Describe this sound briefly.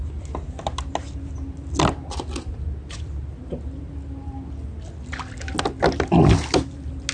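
Scattered crackling clicks and crunches close to the microphone, like handling or rustling.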